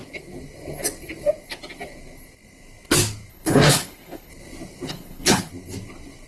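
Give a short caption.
Antique hand-operated potato peeler's rusty cast-iron lever, guiding screw and coil spring mechanism being worked by hand: a series of metallic clicks and clacks.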